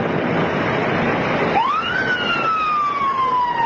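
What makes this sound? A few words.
siren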